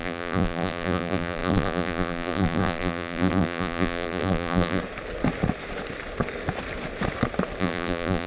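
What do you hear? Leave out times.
A mountain bike rolling over a rough gravel dirt track: irregular sharp knocks and rattles as it jolts over bumps, over the crunch of tyres on gravel.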